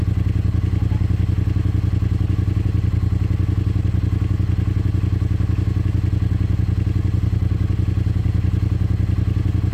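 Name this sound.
motorcycle engine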